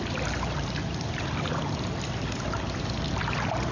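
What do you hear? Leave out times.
Floodwater splashing and trickling in irregular small spurts, over a steady low rumble.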